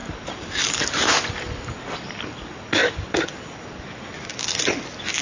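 A stalk of raw sugarcane being bitten and torn with the teeth: four bouts of sharp, crisp crunching and cracking of the fibrous rind, spread a second or two apart.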